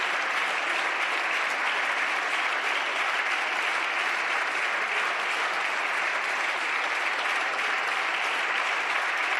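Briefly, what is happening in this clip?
Sustained applause from many people clapping in a large, reverberant parliamentary chamber, steady and unbroken throughout.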